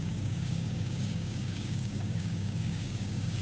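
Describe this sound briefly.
Chicken tocino sizzling steadily as it fries in a nonstick pan, turned now and then with a spatula, over a steady low hum.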